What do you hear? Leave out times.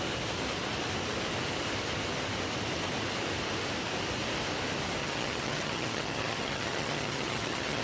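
Parkside PMB 1100 portable metal band saw running, a loud, steady, even noise that does not change.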